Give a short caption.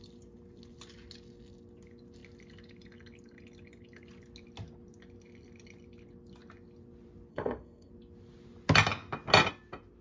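Kitchen utensils and dishes being handled during food prep: soft scraping and small clicks.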